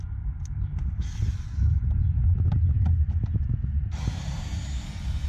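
Cordless power screwdriver spinning a Torx bit to back out the bolts on the front of a Mini Cooper S air box. It runs briefly about a second in and again from about four seconds in, with a few clicks of the bit and tool in between.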